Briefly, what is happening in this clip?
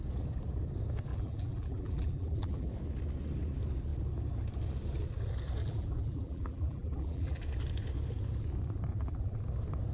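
Sportfishing boat's engine running with a steady low rumble, mixed with wind on the microphone.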